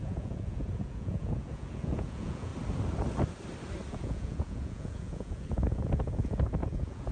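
Strong wind buffeting the microphone over rough surf breaking and washing foam up the sand. The wind rumble is constant, and the surf hiss swells about two and a half to three and a half seconds in.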